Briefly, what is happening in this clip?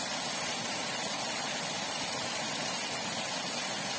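Steady rush of water gushing from a submersible borewell pump's discharge pipe, the jet splashing down onto muddy ground.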